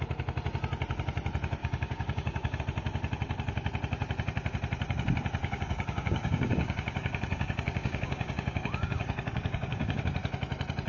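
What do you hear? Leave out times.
Motorboat engine running steadily with a fast, even pulse.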